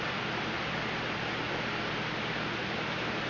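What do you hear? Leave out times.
Steady rushing of water from aquarium filtration, even and unbroken, over a low steady hum.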